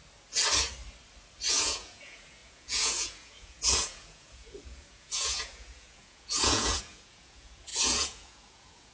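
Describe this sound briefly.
A person slurping thick instant ramyeon noodles from a bowl.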